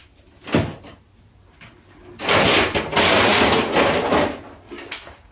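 Handling noise from shower parts: a sharp click about a second in, then about two seconds of rustling or scraping, then a couple of light clicks near the end.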